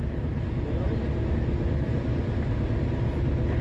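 Steady low rumble of an approaching CSX freight train's diesel locomotives, with a faint steady hum over it.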